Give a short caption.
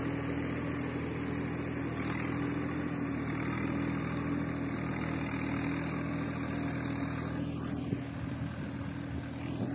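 An engine running at a steady idle, an even low hum that starts suddenly and holds unchanged, with a few light clicks now and then.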